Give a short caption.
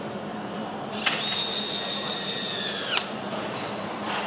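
Factory assembly-line noise over a steady hum.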